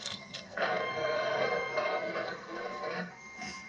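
Stepper motors of a home-built gantry CNC machine whining as they drive a pen across paper in stop-start moves. The longest and loudest move runs from about half a second in until nearly three seconds in.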